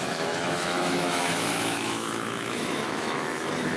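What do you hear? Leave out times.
Several racing pitbikes and Ohvale minibikes lapping past, their small single-cylinder four-stroke engines revving hard in overlapping notes that repeatedly climb and drop back.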